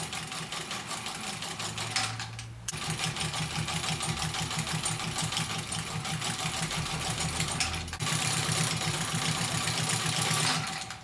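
PMZ class 2M (Podolsk) lockstitch sewing machine running a test seam through several layers of fabric, a steady rhythmic stitching with two brief stops and stopping near the end. This is a trial after servicing and fitting a steel bobbin in place of a swollen aluminium one, and the machine sews perfectly.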